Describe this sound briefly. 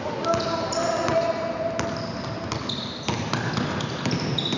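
Basketball game sounds echoing in a sports hall: sneakers squeaking on the wooden floor, the ball bouncing, and players' voices calling out.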